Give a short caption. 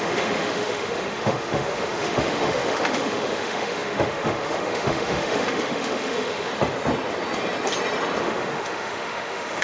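Sleeper train's coaches rolling slowly past as it pulls out of the station, wheels clicking over rail joints.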